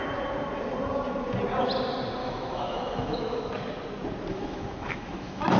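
Futsal being played on a wooden gym floor in an echoing hall: short high squeaks of players' shoes and scuffling feet, then a sudden loud knock about five and a half seconds in, the ball being struck.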